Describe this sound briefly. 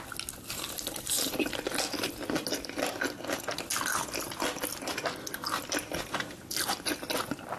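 Close-miked chewing of a spring roll, with many small crisp crunches and wet mouth sounds.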